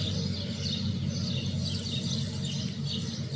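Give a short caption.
Many small birds chirping in quick, overlapping calls, over a steady low hum.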